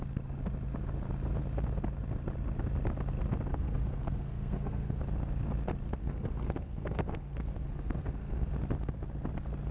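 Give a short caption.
Motorcycle engine running at a steady cruise on the highway, a constant low drone, buried under loud, gusting wind buffeting on the microphone.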